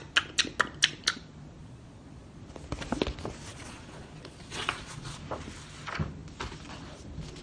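A quick run of about eight short, soft clicks in the first second and a half, then faint rustling and handling of a picture book's paper pages, with a light knock about six seconds in.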